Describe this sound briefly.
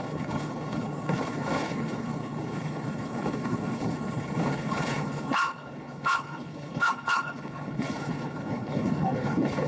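Rail car running along the track with a steady low hum and rumble.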